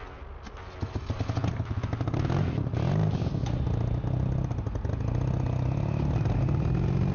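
Custom motorcycle's engine catching about a second in, then revved up and down a few times.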